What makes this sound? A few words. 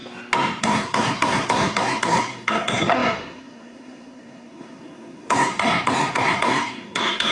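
impact wrench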